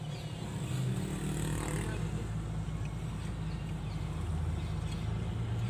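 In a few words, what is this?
car interior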